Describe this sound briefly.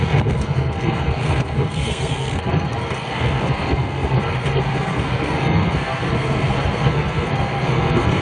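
Wind rushing over the microphone of a camera on a road bike riding at about 20 mph, with motor traffic on the road.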